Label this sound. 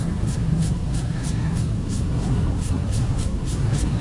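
paintbrush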